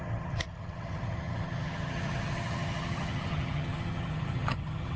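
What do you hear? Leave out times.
Engine idling steadily, a low even hum that dips briefly at a few points.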